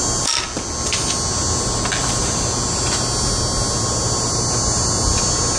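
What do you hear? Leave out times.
Sharp clicks of wooden arrows knocking against the bow while it is handled and an arrow is nocked.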